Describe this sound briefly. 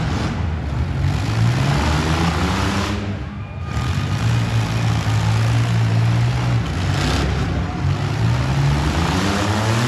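Demolition derby vans and pickup trucks with their engines revving hard.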